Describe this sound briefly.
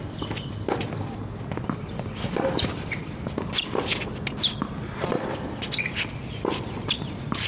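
Tennis rally on a hard court.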